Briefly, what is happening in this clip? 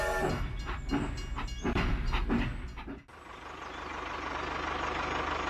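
Battery-operated toy steam locomotive running on plastic track, its sound unit playing a whistle over clattering chugging.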